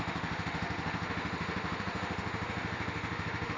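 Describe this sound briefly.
Wheel Horse garden tractor's small engine running steadily while towing.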